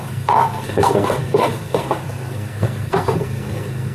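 A small boxed package being handled and opened at a table: a quick series of sharp crackles and taps, about seven in the first three seconds, over a low steady hum.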